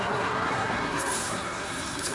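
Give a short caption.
A passing vehicle.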